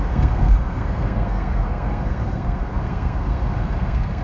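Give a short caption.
Car driving along a city street.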